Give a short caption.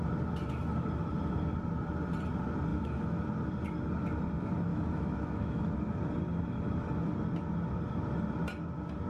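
Wontons deep-frying in a wok of bubbling oil over a steady, loud kitchen roar from the gas burner and fans.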